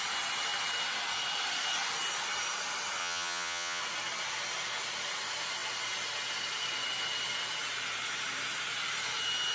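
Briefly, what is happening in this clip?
IKOTE hot-air dryer brush running steadily, a rushing blow of air with a faint motor whine, as it is drawn through a section of long hair.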